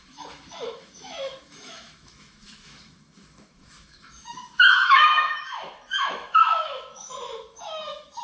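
Labrador retriever puppies whining and yelping: a series of short cries that each fall in pitch, faint at first and much louder from about halfway through.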